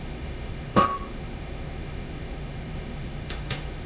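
A metal spoon clinks once against the blender jar about a second in, with a short ring, followed by two faint light clicks near the end over quiet room tone.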